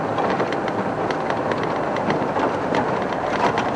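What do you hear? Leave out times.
Safari game-drive vehicle driving over a rough dirt track: steady engine and road noise with constant rattling and clatter from the bodywork.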